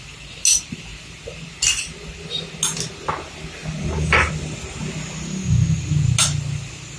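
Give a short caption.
Sharp kitchenware clinks, about seven spread through, over the faint bubbling of vinegar, water and sugar boiling in a nonstick frying pan.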